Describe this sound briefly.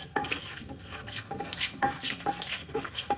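Wooden pestle pounding and a metal spoon scraping and turning salad in a clay mortar.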